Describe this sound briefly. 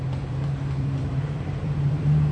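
Motor vehicle engines running in street traffic.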